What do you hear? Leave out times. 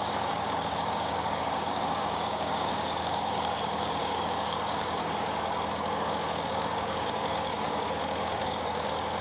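Water rushing through the open sluice gates of a dam in flood, a steady roar.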